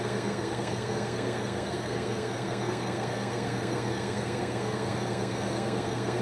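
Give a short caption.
Lampworking torch flame burning with a steady rushing hiss and an even hum underneath, unchanging throughout.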